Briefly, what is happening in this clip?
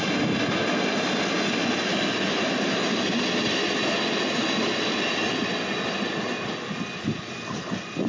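Container freight train passing at close range: wagons rumbling and clattering on the rails, with a few sharp knocks and steady high tones over the top.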